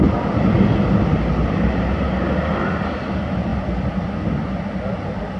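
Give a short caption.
Storm wind gusting against the microphone over a low rumble.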